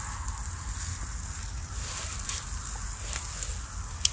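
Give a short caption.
Steaks sizzling faintly on a wire grill over campfire embers.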